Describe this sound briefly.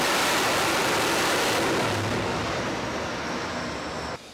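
F-35C jet engine, loud at close range as the fighter lands on the carrier deck and is caught by the arresting wire.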